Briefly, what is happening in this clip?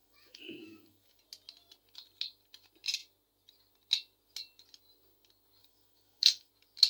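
Metal motorcycle phone holder being handled, its spring-loaded clamp parts giving sharp, irregular clicks and clacks.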